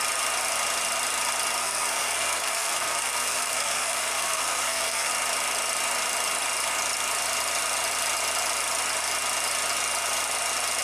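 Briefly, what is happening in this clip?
16mm film projector running: a steady mechanical whir with hiss and a few constant hum tones, unchanging throughout.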